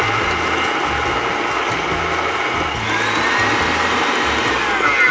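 Electric tilt-head stand mixer running steadily at high speed, its wire whisk whipping mascarpone and chilled whipping cream in a glass bowl into a thick filling.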